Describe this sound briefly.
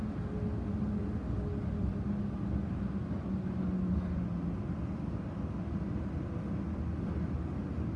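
Cabin of an airport automated people mover tram running along its elevated guideway.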